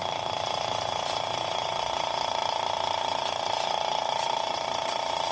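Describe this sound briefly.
Electric vacuum pump running steadily with a constant whine, evacuating a car's A/C system through the manifold gauge hoses. A few sharp clicks.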